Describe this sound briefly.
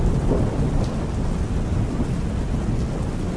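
Heavy rain pouring steadily.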